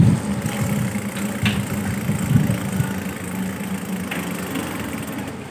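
Ride noise from a bicycle rolling on a wet road: a steady low hum with a few short knocks from bumps in the road.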